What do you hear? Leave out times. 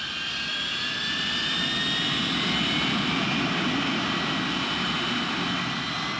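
Jet engine sound of a spacecraft flying over.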